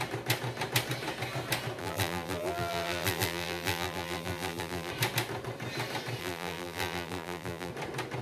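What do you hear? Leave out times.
Singer Quantum Stylist EM200 computerized embroidery machine stitching a design, its needle running in a steady rapid patter while the embroidery hoop carriage moves the fabric.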